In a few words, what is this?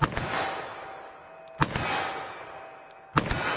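revolver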